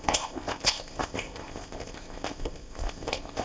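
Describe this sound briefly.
Close-miked chewing and biting of large stuffed buns, a dense run of irregular short mouth clicks.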